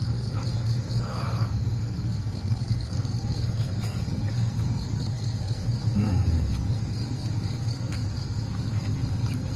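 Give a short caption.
Insects chirping in repeated trains of rapid pulses over a steady low hum, with a few scattered clicks and short higher blips.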